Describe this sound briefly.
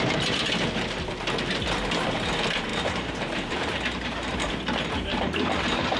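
Empty timber lorry with a flatbed log trailer driving past close by on a gravel forest track and pulling away: the engine running, with many knocks and rattles from the trailer over the bumps.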